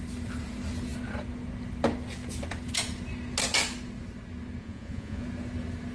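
A clear plastic chocolate-bar mould knocked and clicked against a marble counter while the bars are unmoulded: four sharp knocks between about one and a half and three and a half seconds in, the last two close together. A steady low hum runs underneath.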